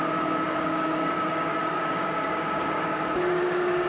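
Metal lathe running with a brass washer spinning in its chuck: a steady gear whine over the motor's hum. A little after three seconds in, the whine gives way to a lower steady tone.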